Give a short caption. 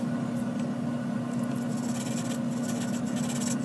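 Graphite pencil scratching across drawing paper in irregular runs of short sketching strokes, with a few light taps of the pencil on the page. A steady low hum runs underneath.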